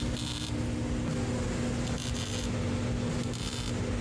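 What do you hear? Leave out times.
MIG welder laying plug welds into holes in a sheet-steel dashboard.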